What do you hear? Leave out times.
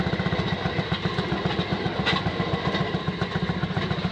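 Railroad speeder's small engine running steadily under way, a fast, even putt-putt, with occasional clicks from the wheels on the rails.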